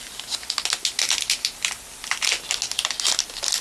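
Trading-card pack wrapper crinkling and crackling in the hands in a quick, irregular series of sharp crackles as it is worked at to tear it open; the wrapper is tough to open.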